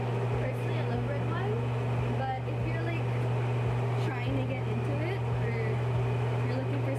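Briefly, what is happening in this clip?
Steady low hum of a kitchen range hood fan running over the stove, with women talking indistinctly over it.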